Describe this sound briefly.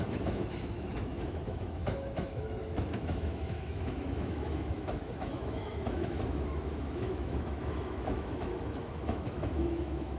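Train running on the rails.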